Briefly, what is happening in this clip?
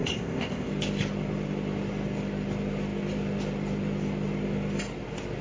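Small glass spice jars clinking and tapping lightly, several separate clinks, as spices are shaken out of a shaker jar.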